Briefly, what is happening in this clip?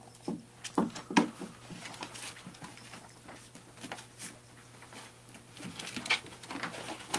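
Cavachon and Shichon puppies wrestling and scrambling in a plastic kiddie pool, with irregular scuffling, scratching and tapping of paws on plastic and fleece.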